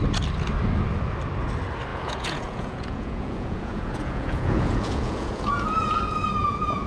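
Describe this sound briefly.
Road traffic passing: a steady low noise that swells and fades.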